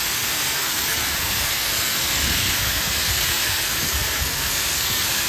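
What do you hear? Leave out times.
Heavy rain pouring on trees and a tiled terrace: a dense, steady hiss.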